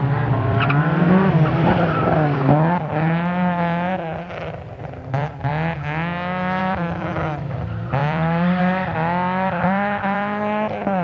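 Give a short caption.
Group N Vauxhall Astra GSi rally car's engine revving hard, its pitch climbing and dropping over and over as it is driven flat out through corners.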